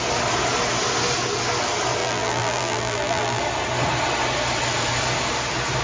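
Rotary floor scrubber running steadily, its brush spinning on a soapy, wet area rug: a constant motor hum under a steady hiss.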